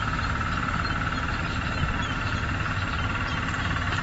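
A steady, high-pitched chorus of calling animals, a fine rapid trill that holds at one pitch, over a low steady rumble.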